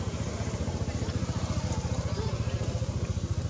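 A small engine idling, a rapid, even low pulsing that swells a little near the middle.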